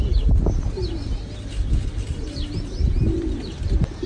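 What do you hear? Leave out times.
Domestic pigeons cooing over and over, with faint high chirps of small birds and scattered low thumps.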